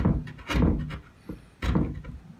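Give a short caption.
Hand-pushed wood carving chisel cutting and scraping a carved wooden relief panel: short, irregular paring strokes, often several in quick succession with brief pauses between them.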